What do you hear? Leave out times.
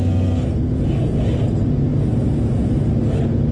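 Tow truck's engine running, a steady low rumble.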